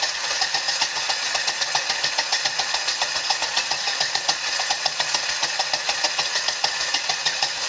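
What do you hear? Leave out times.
Unique Art Jazzbo Jim tin wind-up toy running.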